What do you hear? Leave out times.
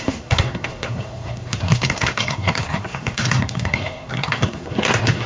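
Hard plastic parts of a Transformers Cybertron Metroplex figure clicking and knocking as the crane arm is handled and fitted on. There are scattered sharp clicks from its stiff joints.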